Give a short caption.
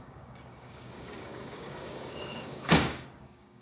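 Sliding door knocking sharply as it is opened.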